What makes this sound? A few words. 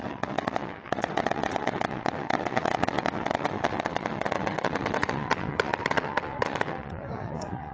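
gunfire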